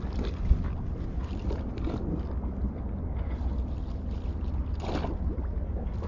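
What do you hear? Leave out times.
Steady low wind rumble on the microphone.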